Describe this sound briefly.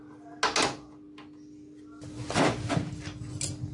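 Irregular sharp clicks and knocks of hard plastic photocopier cassette parts being handled and worked by hand.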